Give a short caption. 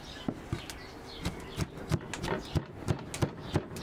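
Cleaver chopping onion and bell peppers on a wooden cutting board.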